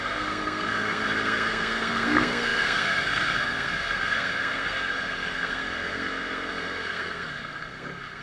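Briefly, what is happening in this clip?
Dirt bike engine running and revving, its pitch climbing and dropping again and again as the throttle opens and closes.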